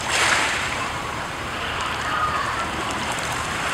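Small waves washing softly over and around a stone at the edge of a pebble beach. One louder wash swells about half a second in, then a fainter lapping hiss goes on.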